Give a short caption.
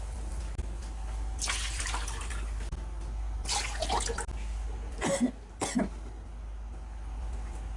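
Water sloshing in a nonstick wok as it is poured in and stirred with a wooden spatula, with several scrapes and clatters of the spatula against the pan.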